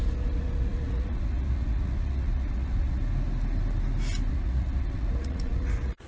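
Steady rumble of a car heard from inside the cabin, heavy in the low end, with a brief hiss about three and a half seconds in.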